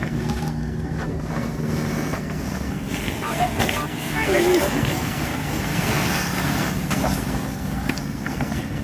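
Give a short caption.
Nylon hot air balloon envelope fabric rustling and swishing as it is pushed by hand into its storage bag, over a low steady hum and faint voices.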